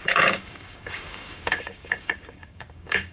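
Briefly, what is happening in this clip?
Cordless drill running into plywood in bursts.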